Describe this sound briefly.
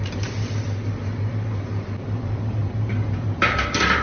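Handling a large stainless steel cooking pot over a steady low mechanical hum.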